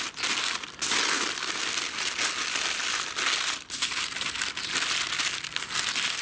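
Baking paper crinkling and rustling as it is folded and pressed tightly around a piece of meat, steady with a few short breaks.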